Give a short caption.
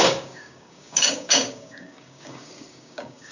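Steel tooling being handled and fitted at a metal lathe's tool post, with the lathe stopped: irregular clinks, clanks and knocks of metal on metal.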